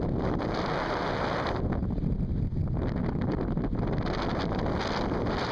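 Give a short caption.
Wind rushing over the microphone during a paraglider flight.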